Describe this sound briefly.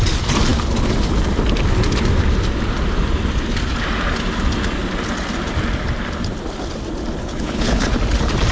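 Wind buffeting a ride camera's microphone over mountain bike tyres rumbling and the bike rattling on a dirt trail.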